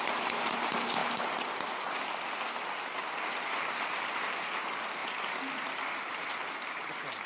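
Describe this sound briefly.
Audience applauding.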